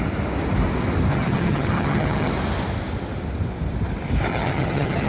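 Ocean surf breaking and washing up a sandy beach, with wind buffeting the microphone. The sound cuts off suddenly near the end.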